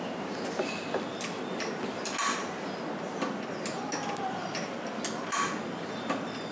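Scattered light clicks and taps over faint background hiss, with two sharper clicks about three seconds apart.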